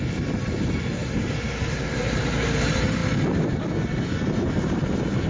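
Garden pulling tractor engine running with a loud, uneven low rumble; the higher hiss over it drops away about three and a half seconds in.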